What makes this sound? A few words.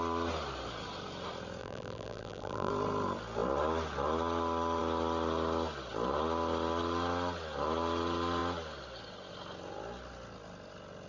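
brush cutter engine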